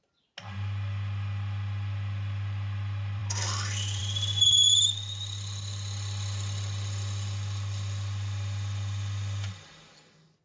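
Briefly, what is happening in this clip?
Wood lathe running with a steady low hum.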